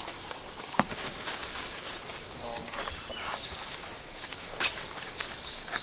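Steady high-pitched drone of forest insects, with a couple of sharp clicks in the leaf litter and a quick run of short falling chirps in the second half.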